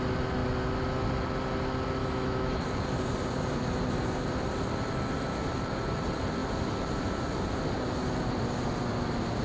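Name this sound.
RC plane motor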